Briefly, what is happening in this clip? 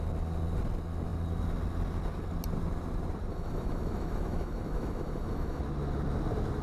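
Benelli TRK 502's parallel-twin engine running steadily while riding at road speed, with wind and road noise rushing over the microphone.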